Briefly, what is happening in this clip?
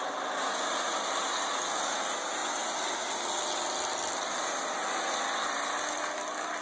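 A field of purestock race cars running laps on an oval track, their engines making a steady, loud din.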